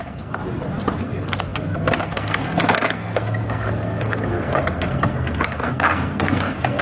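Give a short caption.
Skateboard wheels rolling on concrete with a steady low rumble, broken by many sharp clacks and knocks of boards hitting the ground.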